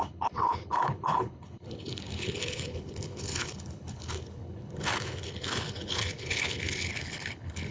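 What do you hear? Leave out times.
Metal tweezers and a spudger clicking and scraping against an iPad Mini 4's frame and internal parts as the speaker connectors and antenna cables are pried loose. Scattered sharp clicks and taps.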